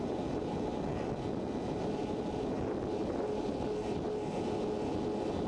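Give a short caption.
Honda CBR 1000RR's inline-four engine running at high revs under hard acceleration.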